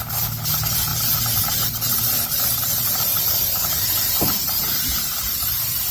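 Aerosol can of brake cleaner spraying continuously in a steady hiss, flushing the rear main seal area of the engine block clean of old RTV.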